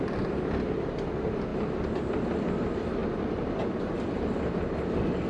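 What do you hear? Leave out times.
Steady low rumble of a charter fishing boat's idling engine, mixed with wind buffeting the microphone.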